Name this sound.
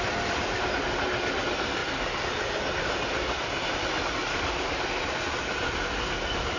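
freight train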